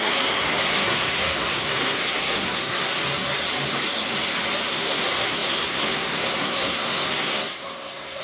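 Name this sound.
hand dryer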